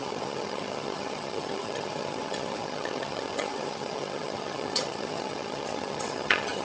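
A metal spoon clinking against glass canning jars and a steel pot as salsa is spooned into the jars: a few sharp clinks, the loudest near the end, over a steady hiss.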